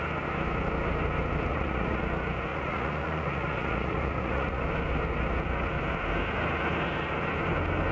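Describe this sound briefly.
Volvo B7RLE bus's six-cylinder diesel engine running with its engine cooling fan going, heard inside the rear of the saloon. It is a loud, steady rushing whir over a low engine rumble, with a constant whine held above it.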